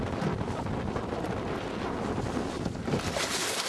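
Wind buffeting the microphone on an open boat at sea, a steady rough rumble, with a louder hissing rush about three seconds in that lasts about a second.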